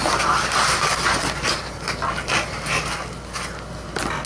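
Cardboard box lid being lifted off and the contents handled: rustling, scraping and small clicks of cardboard and a bagged comic book, busier at first and fading toward the end.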